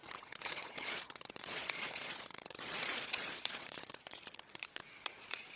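Spinning fishing reel and line handled close to the microphone: a dense run of clicks, rattles and scraping that thins out near the end.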